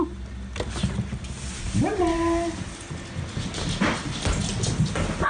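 Toy poodle whining and yipping: a held, even-pitched whine about two seconds in, then two short, sharp sounds, the loudest near the end.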